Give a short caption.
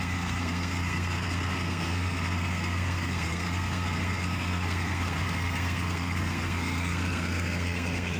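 Backhoe loader's diesel engine running steadily with a deep hum, working a rear-mounted trenching attachment.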